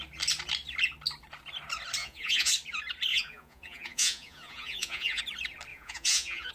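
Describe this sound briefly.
Budgerigars chirping and squawking in quick, high calls.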